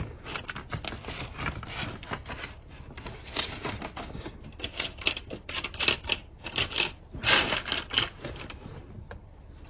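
LEGO plastic bricks clicking and rattling as they are handled: pressed onto a plate, then rummaged through in a pile of loose bricks. The clicks come in short runs, busiest and loudest from about halfway to near the end.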